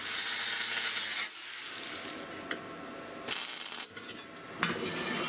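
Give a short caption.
Metal parts knocking, clinking and scraping as they are handled and worked on: many short sharp knocks, with a few brief bursts of hiss.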